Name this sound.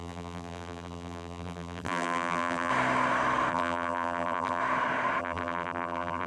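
vehicle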